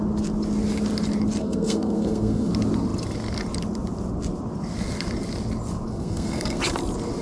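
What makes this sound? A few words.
fishing reel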